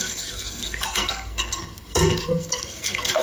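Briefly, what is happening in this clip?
Wire whisk beating eggs in a glass bowl: a quiet, quick run of light clicks and taps of the wires against the glass.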